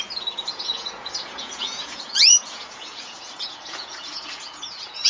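Caged canaries and finches chirping: three loud bursts of short, sharp high calls, near the start, around halfway and near the end, over softer continuous twittering.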